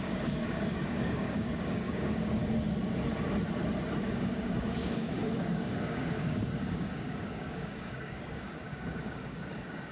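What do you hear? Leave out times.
New York City subway train running on steel rails. A rumble builds.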